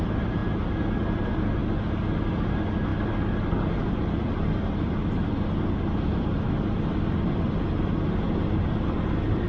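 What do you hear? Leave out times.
Steady running noise of a 2006 Toyota Innova's 2KD 2.5-litre turbodiesel at high speed on a highway: a constant engine drone blended with tyre and wind noise, heard from inside the cabin.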